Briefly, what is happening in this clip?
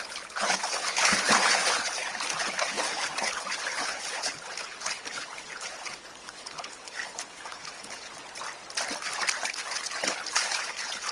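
River water splashing and trickling as a wildebeest wades and swims through it.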